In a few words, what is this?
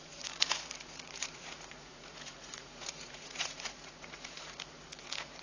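plastic film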